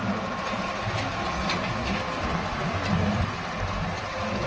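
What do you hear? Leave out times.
New Holland 3630 tractor's diesel engine running steadily under load, driving a straw reaper whose machinery runs along with it as an even mechanical rush.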